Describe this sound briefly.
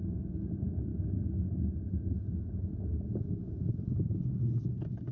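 Steady low rumble of a car driving on a snow-covered road, heard from inside the cabin: engine and tyre noise.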